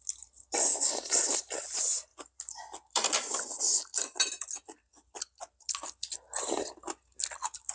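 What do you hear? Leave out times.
Close-miked mukbang eating sounds.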